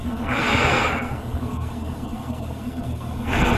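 A woman breathing slowly and softly close to the microphone, as in sleep: two faint breaths about three seconds apart.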